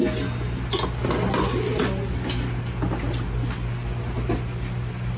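Light clinks and knocks of tableware and a plastic container being handled on a table: a few sharp clicks in the first two seconds, the loudest about two seconds in, then only faint ticks over a steady low hum.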